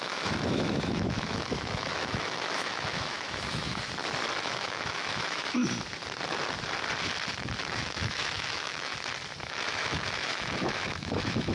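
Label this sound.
rain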